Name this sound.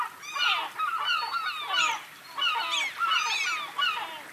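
bird flock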